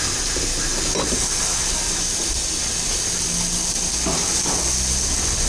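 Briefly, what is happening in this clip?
Kitchen utensils at work on food preparation: scattered clicks and knocks over a steady background hiss.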